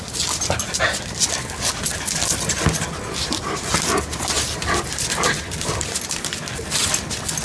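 A small dog panting, with many scattered light clicks and ticks.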